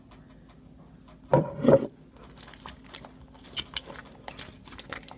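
Homemade borax slime being kneaded and stretched by hand: two short loud sounds about one and a half seconds in, then a run of small sticky crackles and pops as the slime is pulled and poked.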